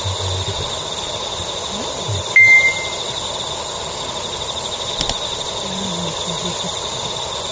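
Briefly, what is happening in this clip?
Outdoor evening ambience at a lakeside campsite: a steady background with a constant high thin whine, broken by a few short sharp chirp-like tones.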